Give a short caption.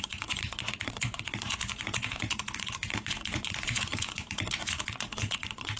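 Continuous fast typing on a Mode SixtyFive mechanical keyboard fitted with Marshmallow keycaps.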